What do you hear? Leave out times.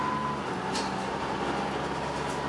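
A 1997 Neoplan AN440 CNG transit bus under way, heard from inside the cabin.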